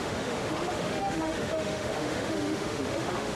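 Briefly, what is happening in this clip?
Outdoor theme-park ambience: a steady rushing hiss with the indistinct chatter of passing visitors.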